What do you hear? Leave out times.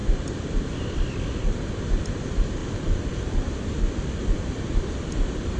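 Steady rushing noise of wind on the microphone over fast-flowing, foaming river water.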